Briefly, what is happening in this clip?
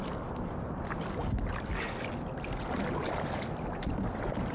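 Kayak paddling: the paddle blades dip and splash in the water with dripping between strokes, over a steady wash of water.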